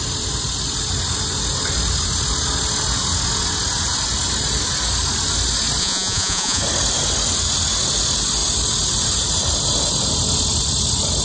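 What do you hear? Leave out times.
Steady, high-pitched drone of a summer insect chorus.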